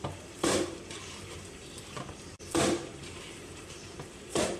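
Soft kneaded dough thrown down into a plastic bowl three times, about two seconds apart, each landing a sharp slap.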